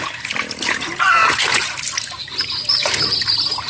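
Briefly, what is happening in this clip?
Water splashing and trickling in a shallow, net-held pool as live chital (clown knifefish) and other fish are handled, with many small sharp splashes.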